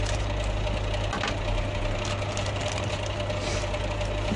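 Workshop heater running with a steady hum, and two sharp clicks close together about one and a half seconds in.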